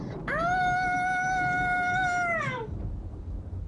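A child's long cry of dismay: one held high note about two seconds long that rises at the start and sinks away at the end. A low rumble follows near the end.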